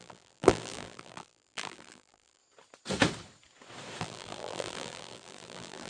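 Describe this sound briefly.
Hand building work with wood and bamboo: irregular sharp knocks and thuds, some very loud, between stretches of rough scraping noise.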